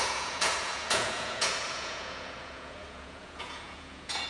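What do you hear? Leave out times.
Hammer striking the steel fittings of a Celette frame-straightening bench.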